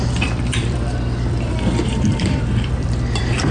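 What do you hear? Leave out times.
Knife and fork cutting steak on a plate: scattered light clicks and scrapes of the cutlery against the plate, over a low steady hum.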